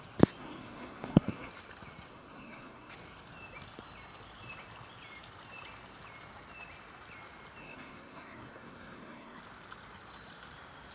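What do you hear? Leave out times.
Outdoor creek-side ambience: a steady high-pitched insect drone over a soft hiss.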